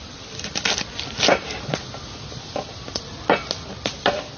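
Cleaver chopping bok choy on a wooden table: about eight sharp, irregularly spaced chops, the loudest about one and a half seconds in.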